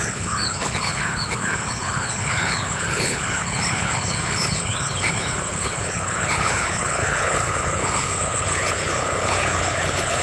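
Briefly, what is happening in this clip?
Outdoor rural ambience.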